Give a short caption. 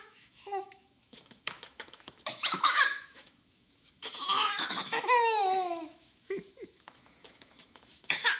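Baby laughing and squealing in several bursts, the last loudest.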